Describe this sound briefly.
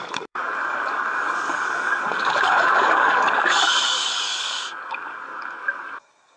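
Scuba diver breathing through a regulator underwater: breaths come as hissing swells, each exhalation bubbling out, about five in all with crackling bubble pops between them.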